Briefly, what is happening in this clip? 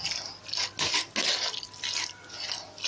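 A hand mixing raw chicken pieces in a spice, lemon and vinegar marinade in a plastic bowl: faint, irregular wet squishes and clicks.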